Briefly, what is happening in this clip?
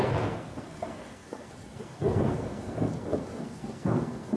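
Thunder rumbling over steady rain.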